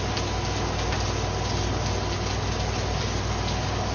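Steady sizzle of ground beef and onions frying on a Blackstone flat-top griddle, with a low steady hum underneath.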